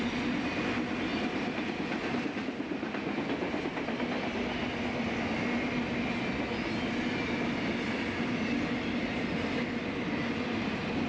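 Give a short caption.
BNSF freight train rolling past at speed: a loud, steady rumble of steel wheels on rail with clickety-clack and a constant hum.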